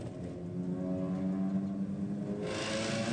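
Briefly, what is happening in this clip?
Fiat Siena's engine heard from inside the cabin, pulling steadily with its pitch rising slowly as the car gathers speed.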